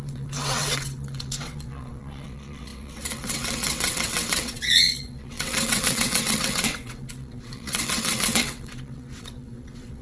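Juki industrial sewing machine running a basting seam through vinyl in several short runs of rapid, even stitching with pauses between them. A brief high chirp sounds about halfway through.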